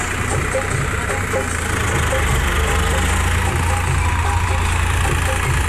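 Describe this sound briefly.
Tractor diesel engine running steadily at idle, a continuous low rumble.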